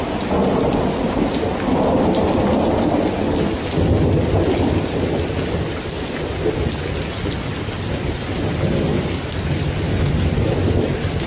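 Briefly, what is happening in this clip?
Thunderstorm: heavy rain falling steadily.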